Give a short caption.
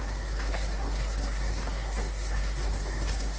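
Pot of salmon fish soup at a full boil: steady bubbling with many small pops over a low steady hum.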